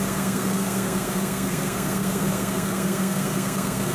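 A steady low background hum with a strong constant tone, unchanging throughout; the soldering itself makes no sound that stands out above it.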